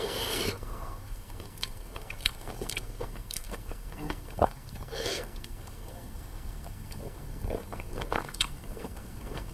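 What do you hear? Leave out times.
Close-up biting, crunching and chewing of firm, sour fruit pieces coated in chili salt: many sharp, crisp clicks of teeth through the fruit.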